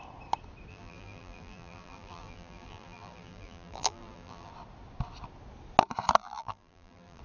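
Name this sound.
fishing tackle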